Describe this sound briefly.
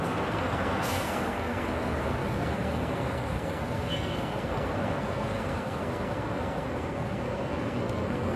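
Steady street traffic noise from passing road vehicles.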